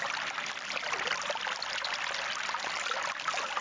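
Running water: a steady trickling, splashing stream full of small droplet sounds.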